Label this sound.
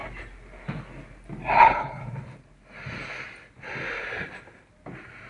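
breathing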